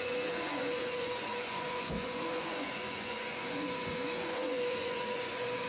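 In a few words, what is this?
vacuum cleaner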